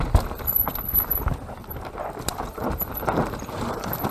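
Mountain bike rolling fast down a rocky dirt trail: the tyres crunch over loose stones while the chain and frame rattle, with many irregular knocks as the wheels hit rocks.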